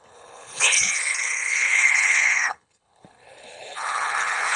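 Horned (Pacman) frog screaming: two long screams, each swelling up and then cutting off abruptly, the second starting about half a second after the first ends. This is the horned frog's defensive distress scream when disturbed.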